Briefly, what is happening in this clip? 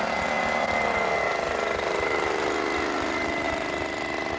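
Two-stroke leaf blower engine running steadily.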